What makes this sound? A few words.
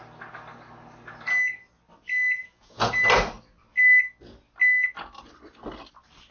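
microwave oven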